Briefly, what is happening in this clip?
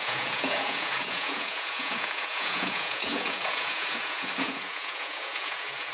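Sunsunia saag (water clover leaves) sizzling in hot oil in a kadai, with a steel spatula now and then scraping and clicking against the pan as the leaves are stirred.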